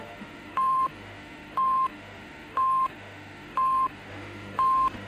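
Kol Israel radio's hourly time signal: five short, identical high pips one second apart, counting down to the top of the hour before the news.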